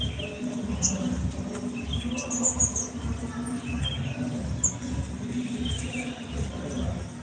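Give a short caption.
Small birds chirping now and then, short high notes scattered through, over a faint low rumble of outdoor background.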